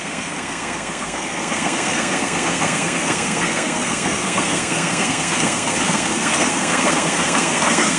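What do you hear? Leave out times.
Garratt steam locomotive hauling a passenger train past, its working exhaust mixed with the clatter of the coaches on the rails.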